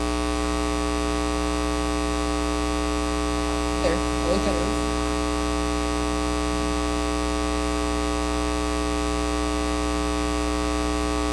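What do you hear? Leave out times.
Steady electrical mains hum with a buzzy stack of overtones.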